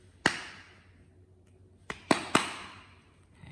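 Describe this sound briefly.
Hands clapping sharply: one clap.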